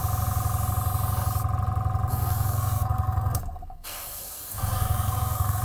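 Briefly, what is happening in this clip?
Airbrush compressor running with a steady hum.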